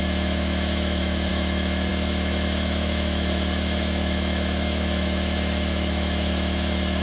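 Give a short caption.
Firman W01785 inverter generator's engine running steadily.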